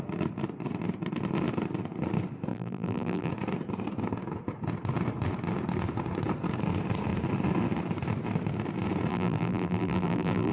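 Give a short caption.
Fireworks display: a dense, continuous barrage of shell bursts and crackling.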